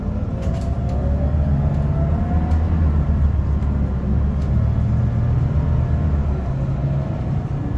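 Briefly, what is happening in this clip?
Mercedes-Benz OC500LE bus with its M447hLAG six-cylinder turbocharged CNG engine, heard from inside the cabin while driving: a steady low engine drone with road noise.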